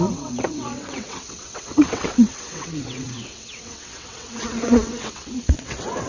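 A faint steady high-pitched insect drone from the fields, with a few brief faint voice fragments.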